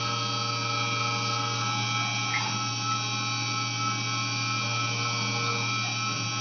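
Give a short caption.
Syil X7 CNC milling machine cutting a metal block, with the spindle turning an end mill under flood coolant. It makes a steady machining whine of several held tones.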